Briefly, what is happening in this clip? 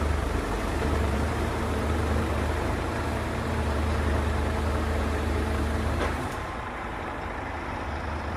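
Heavy truck diesel engine running steadily at idle.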